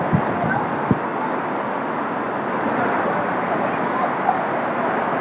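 Steady outdoor background noise, with one short knock about a second in.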